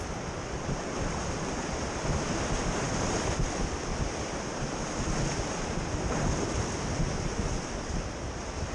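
River rapids rushing around a canoe running whitewater: a steady, fairly loud rush of water.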